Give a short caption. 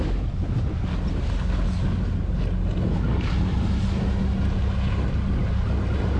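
Wind buffeting the microphone over choppy water, with the steady low sound of a tow boat's engine running close by.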